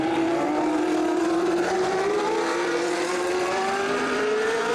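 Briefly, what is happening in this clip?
Historic racing car engines running hard on track.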